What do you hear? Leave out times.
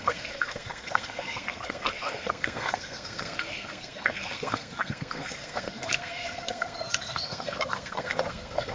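Pigs slurping and lapping water from a concrete trough, with many small wet splashes and clicks.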